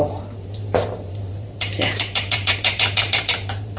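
A spoon stirring batter quickly in a small metal saucepan on the hob, clicking against the pan in a fast, even rhythm of about seven strokes a second that starts a little under two seconds in.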